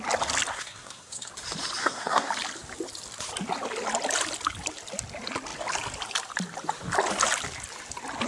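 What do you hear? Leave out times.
Kayak paddle strokes in calm water.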